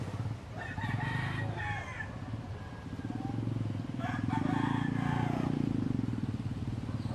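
A rooster crowing twice, once about half a second in and again around the middle, over a steady low rumble.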